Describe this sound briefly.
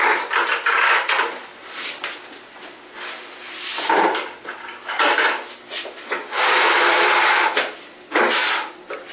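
Stainless steel fittings clinking and knocking on a fermenter lid as a blow-off cane and tri-clamp are refitted to the lid port.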